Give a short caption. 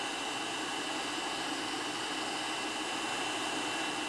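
Countertop food processor running, pureeing a thick hummus: a steady whir with a high whine.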